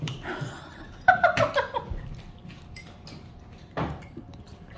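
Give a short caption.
Metal chopsticks clicking and clinking against a stainless steel bowl during eating.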